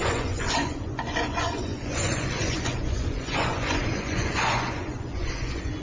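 Steel spatula scraping and pressing a flatbread on an iron tawa, with a few short scrapes against the pan about a second apart.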